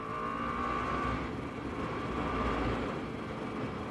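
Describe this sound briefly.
TVS Apache RR 310's single-cylinder engine running as the motorcycle rides along.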